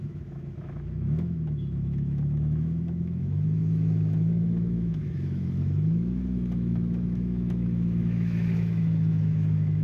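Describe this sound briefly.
1985 Honda Civic Wonder's four-cylinder engine heard from inside the cabin while driving.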